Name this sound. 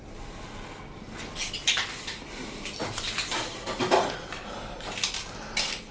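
dishes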